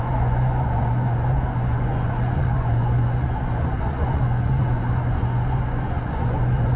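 Red Line electric commuter train running, heard from inside the carriage: a steady low hum over an even rumble.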